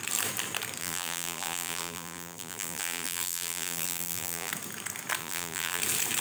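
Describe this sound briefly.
Foil-lined plastic snack wrapper crinkling in irregular bursts as it is handled and pulled open.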